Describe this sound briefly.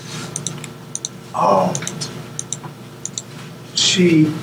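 Computer mouse clicks.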